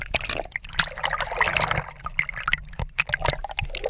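Sea water splashing and gurgling around an action camera held at the surface by a swimmer, with many short crackling pops of water against the microphone as the camera dips under.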